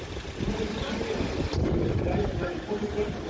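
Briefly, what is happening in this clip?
Outdoor street ambience: wind rumbling on the microphone over a running vehicle engine, with scattered voices and a few short knocks.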